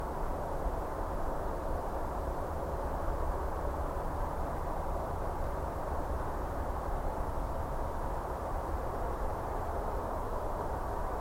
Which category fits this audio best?
Soundscapes > Urban